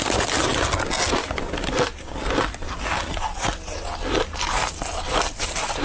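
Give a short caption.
Close-miked crunching and chewing of mouthfuls of frosty white ice, mixed with a plastic rice paddle scraping and scooping through a bowl of it.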